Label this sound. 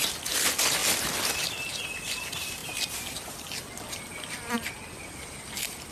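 outdoor ambience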